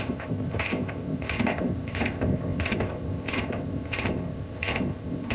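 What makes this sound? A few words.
torque wrench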